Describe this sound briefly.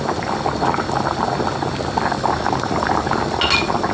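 Curry simmering in a pot, bubbling and popping steadily.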